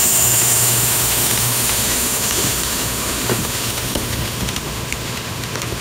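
Kato N scale ALCO PA-1 locomotives running past with a passenger train: a faint steady hum and hiss from the motor and wheels on the track, with scattered light clicks, slowly fading as the train moves off.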